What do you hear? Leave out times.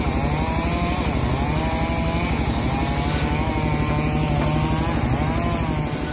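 Homemade circular sawbench ripping rain tree (trembesi) logs, its motor running loud and steady.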